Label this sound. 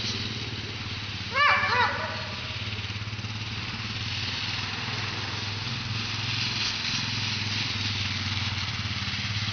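dog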